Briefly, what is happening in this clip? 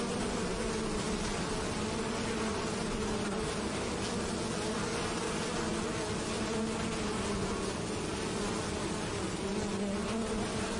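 Many honeybees flying in and out at a hive entrance: a steady, dense buzzing hum with several wavering pitches as bees pass close by.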